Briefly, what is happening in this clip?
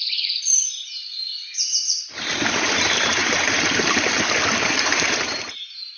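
Many small birds chirping and twittering continuously, in quick overlapping calls.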